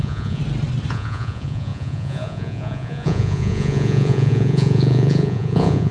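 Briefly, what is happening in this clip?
Busy street ambience: motor traffic running with people talking in the background, and a few sharp clicks through it.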